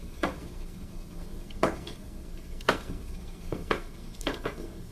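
Knife chopping peeled hard-boiled eggs on a plastic cutting board: about eight sharp, irregularly spaced taps of the blade striking the board.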